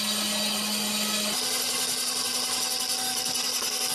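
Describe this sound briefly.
Bench band saw running with a steady motor hum while its blade cuts through wooden boards.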